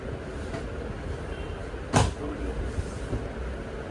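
A steady low rumble, with one sharp knock about two seconds in.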